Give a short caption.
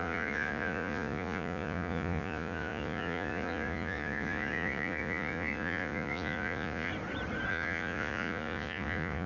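A large flock of shorebirds calling.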